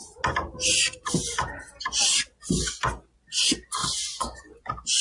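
Felt-tip marker drawn quickly across paper in short straight strokes, a scratchy hiss with each line, about two a second, with light taps as the tip comes down on the paper.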